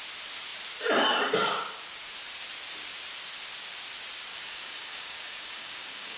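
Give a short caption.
A man coughing.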